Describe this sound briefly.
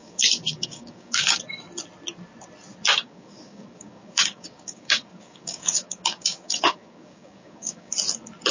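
Clear plastic sleeve pages of a trading-card ring binder being turned by hand, giving faint, irregular crinkles and sharp clicks.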